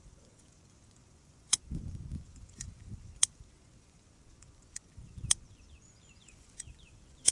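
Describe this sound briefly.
Plastic disposable lighter being flicked repeatedly, about ten sharp clicks at irregular intervals, with low rumbles of hands handling it close to the microphone.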